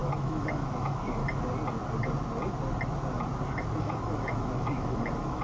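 A car's indicator flasher ticking steadily, about two to three clicks a second with alternating louder and softer clicks, over a low steady hum inside the stopped vehicle's cabin.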